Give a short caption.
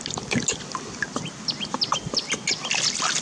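Hands splashing and scooping lake water over a baby monkey to rinse it, giving irregular bursts of splashing and trickling with quieter gaps between.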